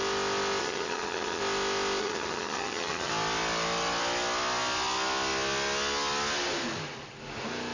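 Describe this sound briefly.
Chevrolet R07 NASCAR V8 engine running on an engine dyno.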